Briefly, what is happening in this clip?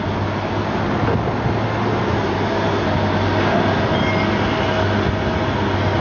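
High-reach demolition excavator's diesel engine running steadily under load as its attachment works at the top floor of a building, with a faint whining tone coming and going.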